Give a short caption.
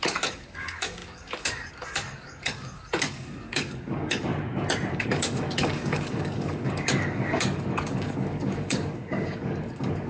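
Mechanical clicking.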